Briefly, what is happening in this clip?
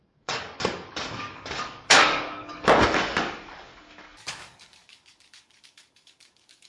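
Spinning, razor-sharpened ceiling fan blades chopping repeatedly into a large watermelon: a rapid run of sharp chops and splatters in two bursts.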